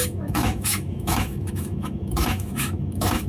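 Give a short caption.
Kitchen knife chopping celery stalks on a metal cutting board.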